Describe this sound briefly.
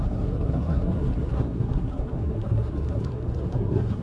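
Car driving slowly along a rough, rutted dirt track, heard from inside the cabin: a steady low rumble of engine and tyres.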